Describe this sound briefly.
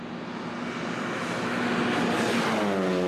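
Renault Clio RS Cup race cars' engines at speed, in several cut-together passes.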